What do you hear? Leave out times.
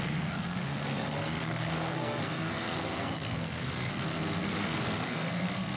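Several compact demolition derby cars' engines revving hard together, their pitches rising and falling over a steady low drone.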